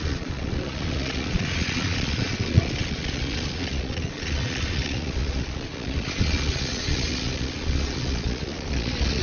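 Hissing steam from a distant 8620-class steam locomotive, coming and going in several gusts over a steady low rumble, with one sharp knock about two and a half seconds in.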